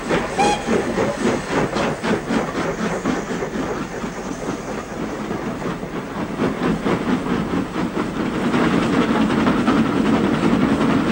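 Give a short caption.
Steam locomotive working hard: loud, rhythmic exhaust beats with hiss, the beats coming quicker as it goes.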